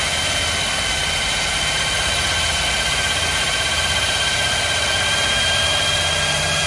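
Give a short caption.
Electric diamond core drill on a bracket stand running while cutting a core hole into a wall.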